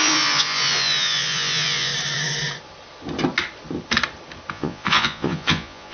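Handheld rotary tool with a cutting disc whining steadily, then falling in pitch as it is switched off and spins down. After that, a series of sharp clicks and knocks as the pistol is fitted into the nylon carbine conversion kit's body.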